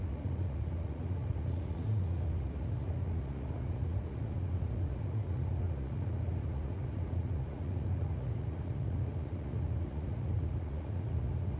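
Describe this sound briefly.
Cummins ISL9 diesel engine of a 2011 NABI 40-SFW transit bus running steadily under way, a deep even drone heard from aboard the bus.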